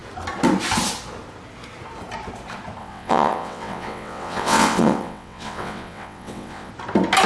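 Mountain bike tire bead being levered over the rim with plastic tire levers: four loud bursts of rubber and plastic scraping and knocking as the tight last section of bead is forced on.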